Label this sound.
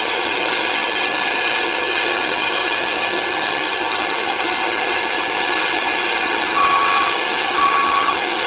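reversing alarm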